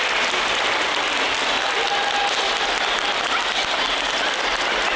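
An audience of schoolchildren applauding, steady clapping throughout.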